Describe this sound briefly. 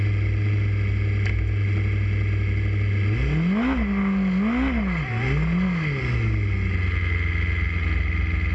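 Formula SAE race car's engine heard from on board, idling steadily with three quick throttle blips and later two more.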